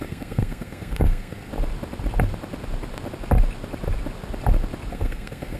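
Footsteps on a dirt trail: a dull thud about once a second, with faint scuffing between.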